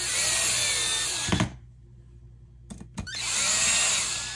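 Handheld power drill-driver running in two bursts, driving the screws into an airsoft gearbox shell. The first run ends in a couple of sharp clicks about one and a half seconds in; the second starts about three seconds in.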